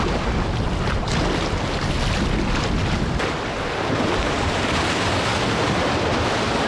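Turbulent tidal-bore river water rushing and churning around a canoe, with wind buffeting the microphone. The hiss of the white water swells about two-thirds of the way in.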